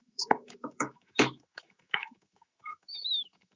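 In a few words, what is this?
call background noise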